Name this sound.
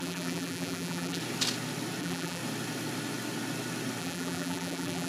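background noise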